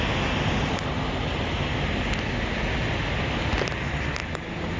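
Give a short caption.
Diesel semi-trucks running in a truck lot: a steady rumble with a low engine hum.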